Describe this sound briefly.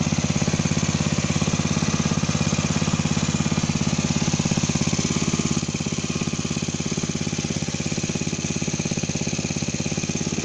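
Small petrol engine of a portable water pump running steadily at a constant speed.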